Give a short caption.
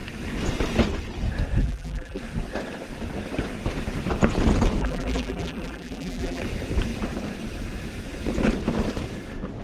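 Mountain bike riding along dirt singletrack: knobby tyres rolling over packed dirt and dry leaves, with wind rushing past a mic mounted on the bike. The rushing noise rises and falls in uneven surges.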